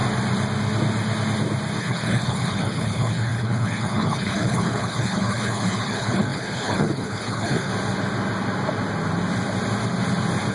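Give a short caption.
Steady low hum of a car's engine and tyres heard from inside the cabin while driving, with no sharp sounds.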